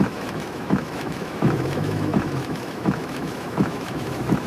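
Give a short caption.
Inside a moving car in the rain: a steady wash of rain and road noise over a low engine hum.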